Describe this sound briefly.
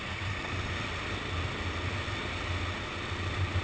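Go-kart engine running steadily, heard from a camera mounted on the kart.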